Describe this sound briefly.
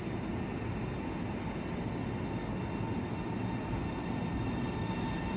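ED250 Pendolino high-speed electric multiple unit pulling out of the station and rolling past at close range: a steady rumble of wheels on rail that grows gradually louder, with faint high whining tones above it.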